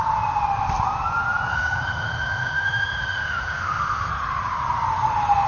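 Emergency-vehicle siren wailing, its pitch sliding slowly down, climbing back, and sliding down again.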